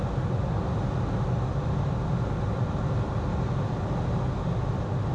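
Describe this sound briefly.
Steady in-cabin noise of a Mercedes-Benz GLA 200 cruising at about 180–200 km/h: a deep, even rumble of road and wind noise with a faint engine hum underneath.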